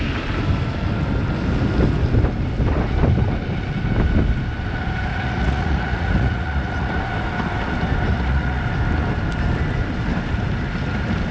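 Wind buffeting the microphone and tyres hissing on a wet road as an electric chopper scooter rides along in the rain, with a thin steady whine above the rush of wind.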